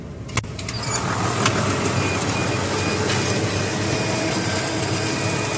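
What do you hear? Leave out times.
Vervaet Beet Eater 617 six-row sugar beet harvester at work, a steady engine and machinery drone heard from inside a neighbouring cab.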